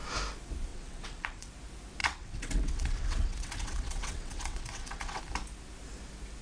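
Quick, light clicks and taps of small hard parts being handled on a laptop during disassembly, preceded by a soft brushing sound. The clicks come in an irregular run like typing and are densest in the middle.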